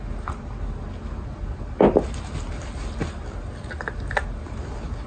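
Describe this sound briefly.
Italian greyhound gnawing a deer antler chew: scattered small clicks and crunches of teeth on antler.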